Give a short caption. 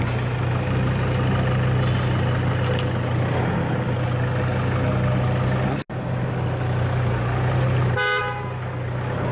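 Ferrari 458 Italia's 4.5-litre V8 through a decatted IPE (Innotech) exhaust, idling steadily.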